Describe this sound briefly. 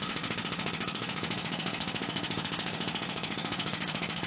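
Petter diesel engine running steadily at speed, driving a tubewell pump through a flat belt, with a rapid, even knocking beat.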